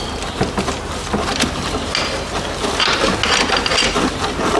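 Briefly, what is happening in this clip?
Scattered sharp metallic clicks and knocks of hand tools and steel parts being handled in an engine bay.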